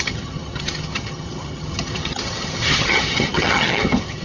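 Packaging being handled in a cardboard box: a few light plastic clicks, then a burst of rustling and crinkling about three seconds in as a part is lifted out.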